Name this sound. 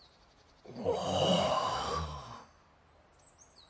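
sigh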